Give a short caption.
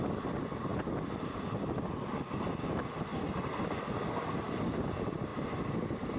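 Train running steadily at speed, heard from on board: a continuous rumble and rattle of the wheels on the rails.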